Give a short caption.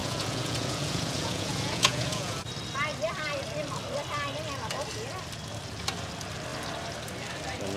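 Cubes of taro flour cake (bột chiên) and eggs sizzling in hot oil in a wide black pan. A metal spatula scrapes and turns them.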